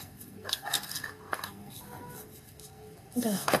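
A small garden trowel tapping and scraping on potting soil in a plastic pot: a handful of short, scratchy clicks as the soil around a plant is pressed down with the back of the trowel.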